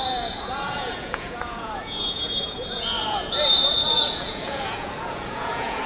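Sports referee whistles blown several times across a hall of wrestling mats, each a steady shrill tone at a slightly different pitch. The loudest blast comes about three and a half seconds in. Shouting voices run underneath, with two sharp knocks about a second in.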